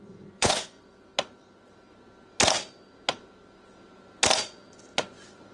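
VFC Colt M16A2 gas blowback airsoft rifle on green gas firing single shots: four sharp reports about two seconds apart. Each report is followed a moment later by a shorter, quieter click.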